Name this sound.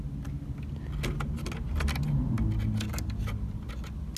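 laptop parts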